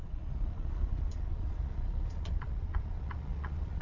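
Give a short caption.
Semi-truck's diesel engine running as the truck drives, a steady low rumble.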